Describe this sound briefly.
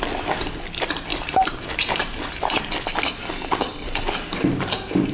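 Close-miked chewing of a mouthful of flatbread with paneer korma.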